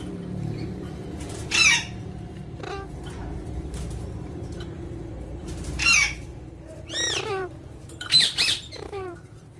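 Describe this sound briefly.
Alexandrine parakeets giving short, shrill squawks that slide quickly in pitch, scattered at irregular intervals.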